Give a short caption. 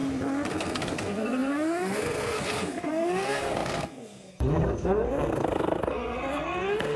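Highly tuned turbocharged 2JZ straight-six in a Toyota Supra revved hard again and again.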